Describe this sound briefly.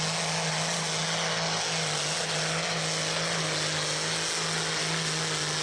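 Case 2394 pulling tractor's turbocharged diesel engine running hard under load as it pulls the sled.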